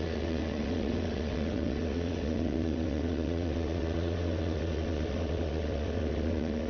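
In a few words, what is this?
tractor engine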